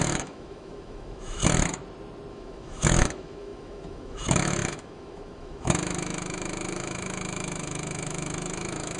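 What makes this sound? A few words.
air hammer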